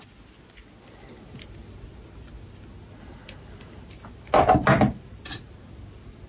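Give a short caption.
Handling noises: a plastic model part and a wooden stick being set down and picked up on a cutting mat.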